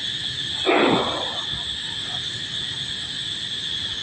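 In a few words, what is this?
insects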